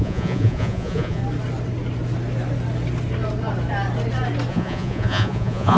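Store ambience while a shopping cart is pushed down an aisle: a steady low hum and rolling rumble, with faint voices in the background.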